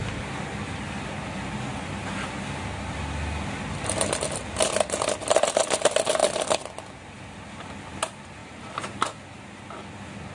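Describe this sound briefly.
Marbles and small toy vehicles rolling and clattering down a marble-run track and ramp.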